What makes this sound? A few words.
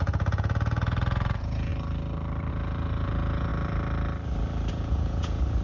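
water pump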